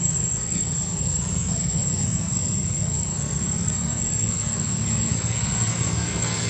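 Insects droning with one steady, unbroken high-pitched tone, over a low steady rumble.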